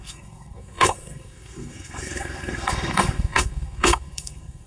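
A hatchet head strikes the handle of a wood chisel, driving it into a turned wooden bed leg. One sharp knock comes about a second in, then four more in quick succession in the second half.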